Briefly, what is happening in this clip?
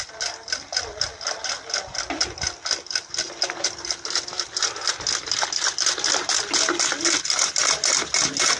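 Wire balloon whisk beating batter in a stainless steel bowl.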